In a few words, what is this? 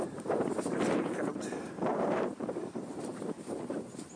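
wind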